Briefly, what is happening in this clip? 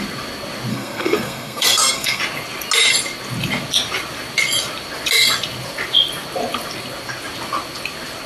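Metal fork and spoon clinking and scraping against a ceramic plate while eating, with a few sharp clinks.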